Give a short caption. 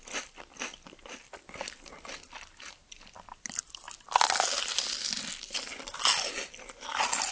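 Close-miked crunching and chewing of crisp deep-fried shrimp toast (menbosha): many sharp crisp bites and chews throughout.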